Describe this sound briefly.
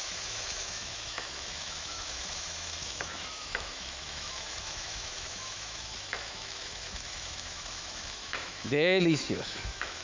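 Chopped peeled tomatoes sizzling in hot oil in a stainless steel pot.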